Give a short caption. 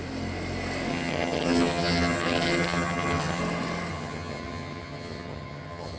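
Motor scooter riding past on the road.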